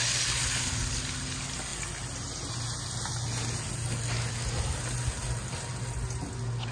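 Hot oil in a deep-fry pot sizzling and bubbling around battered crappie and bluegill fillets, loudest at first and easing off within a couple of seconds as the wire fryer basket is lifted out of the oil to drain.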